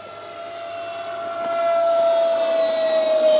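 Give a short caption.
Radio-controlled model airplane flying past overhead.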